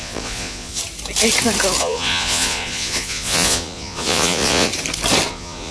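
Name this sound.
plastic packaging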